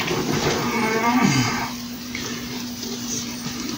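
A faint, wordless low vocal sound from a person, like a strained hum or groan that falls in pitch about one and a half seconds in, while a stack of books is lifted and handled. A faint steady hum runs underneath.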